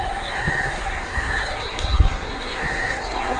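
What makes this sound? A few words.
bird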